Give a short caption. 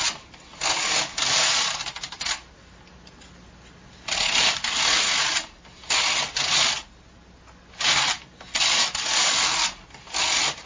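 Bond hand knitting machine carriage pushed back and forth across the needle bed, knitting rows.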